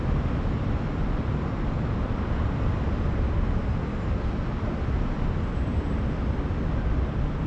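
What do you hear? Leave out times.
Steady rush of city street traffic heard from high above.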